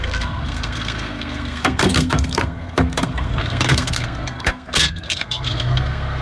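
Slow-rolling car with a low, steady engine hum. About one and a half seconds in, a run of sharp cracks and snaps begins as the tyre crushes a brittle reddish-brown bottle, with more cracks around three and a half and four and a half seconds in.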